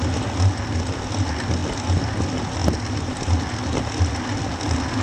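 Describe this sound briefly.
Wind buffeting the microphone of a camera on a moving road bicycle, a steady low rumble that gusts, over the hiss of tyres rolling on asphalt.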